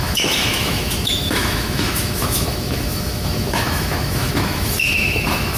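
Tennis rally in a large indoor hall: a string of sharp racket-on-ball hits and ball bounces, several knocks about half a second to a second apart, with short high sneaker squeaks on the hard court.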